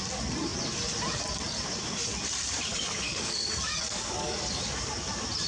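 A few faint, short animal calls, squeaks and chirps, scattered over a steady background hiss.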